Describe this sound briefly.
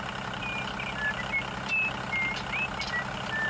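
Tractor engine running steadily at a low drone, with short high chirps scattered over it.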